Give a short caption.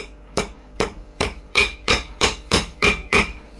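Hammer driving thin glass nails (panel pins) into a thin wooden batten.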